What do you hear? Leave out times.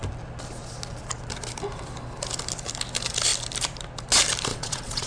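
Trading cards being handled and flipped through by hand, with crackly crinkling of card and foil wrapper.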